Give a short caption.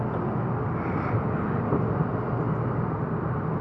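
Diesel machinery on a river dredging barge running steadily in the distance, most likely the hydraulic excavator's engine, with a thin steady whine over the low rumble.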